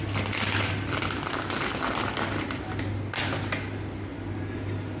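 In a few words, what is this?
grater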